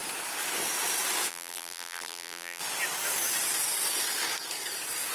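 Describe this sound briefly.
Electric R/C racing trucks with 17.5-turn brushless motors running laps on a concrete oval.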